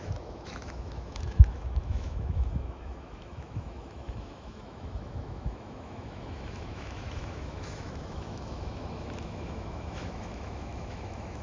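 Footsteps and low handling bumps of a handheld phone being carried over dry ground, the loudest thump about one and a half seconds in. From about five and a half seconds in there is a steady faint low rumble.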